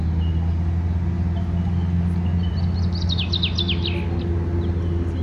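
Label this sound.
bird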